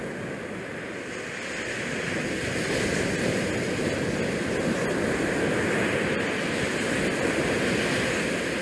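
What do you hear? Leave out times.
Wind rushing over an open ship's deck and buffeting a GoPro's microphone, with the sea's noise beneath, swelling and easing in gusts.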